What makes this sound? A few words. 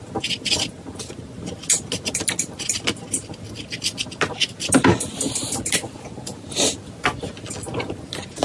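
paper rubbing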